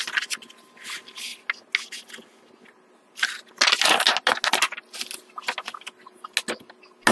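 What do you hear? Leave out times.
A sheet of paper handled and folded on a desk.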